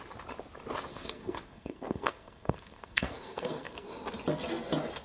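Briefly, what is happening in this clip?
Close-miked chewing of a mouthful of rice and greens.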